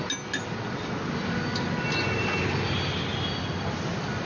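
Busy street-food stall ambience: a steady hiss of noise, with two sharp metal clinks of utensils less than half a second in and a few fainter clinks later.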